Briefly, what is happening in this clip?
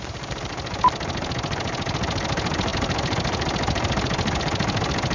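Film-leader countdown.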